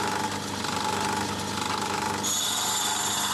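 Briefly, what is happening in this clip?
Lathe motor running with a steady hum, spinning a diamond lapping wheel, while the side of a carbide-tipped lathe tool is lapped against the wheel.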